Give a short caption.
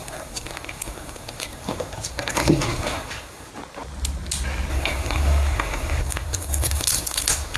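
Squirrel gnawing and cracking a nut shell with its teeth.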